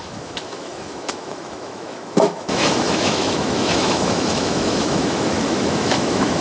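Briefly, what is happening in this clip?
Dry branches snapping as they are levered and broken in the fork of a tree trunk.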